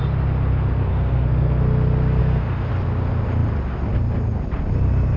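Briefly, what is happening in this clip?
Vehicle engine running under steady road noise while driving.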